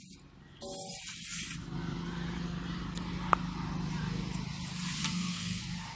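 Low hum of a passing motor vehicle that swells and then fades near the end. Over it, light handling of a plastic colander on a steel pot, with one sharp tap about three seconds in.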